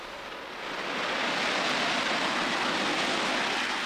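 Blue Angels F/A-18 Super Hornet jets on their takeoff roll, a loud, even rush of jet engine noise that builds over the first second and a half and then holds steady.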